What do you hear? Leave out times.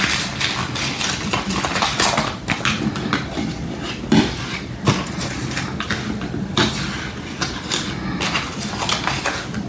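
Paper squares rustling and crinkling as they are scrunched by hand and pushed down onto a metal ticket spike, with scattered light clicks and taps from the metal spike and base.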